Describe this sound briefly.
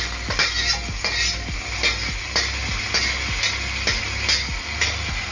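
Hot tempering oil with dried red chillies and curry leaves sizzling as it is scraped from a steel kadai into yogurt curd for dahi baigana.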